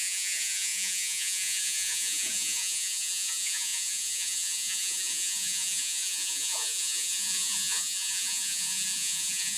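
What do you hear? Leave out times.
Hot oil sizzling and crackling steadily around a whole chicken deep-frying in a small pot.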